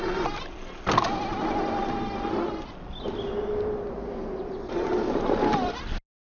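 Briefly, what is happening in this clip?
Vitilan V3 electric fat-tyre folding e-bike riding over a dirt track, its motor giving a steady whine over the rumble of the fat tyres.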